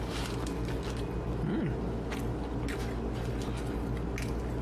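A slice of cheese-and-pepperoni pizza being pulled from the pie by hand, giving faint crackles and ticks of crust and paper over a steady low hum. About two seconds in there is a short pitched sound that rises and then falls.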